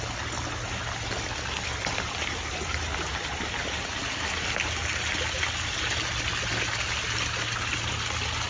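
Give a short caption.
Water trickling and pouring steadily at a garden water wheel and pond.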